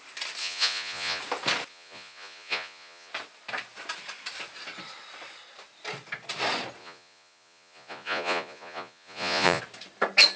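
Paper being handled: irregular rustling and scraping in short bursts, with light knocks and a brief sharp squeak near the end.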